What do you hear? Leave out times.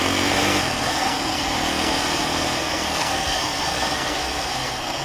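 Off-road engines of quad bikes and a dirt bike: a few short revs.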